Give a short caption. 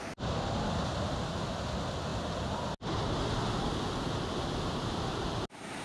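Waterfall and mountain stream rushing over rocks: a steady, even noise of falling water.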